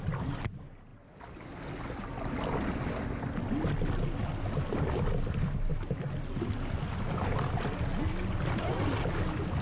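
Wind buffeting the microphone of a camera mounted low on a kayak, over water lapping and splashing at the hull. A single click comes just before a second in; the rumble then dies away briefly and builds back up over the next few seconds.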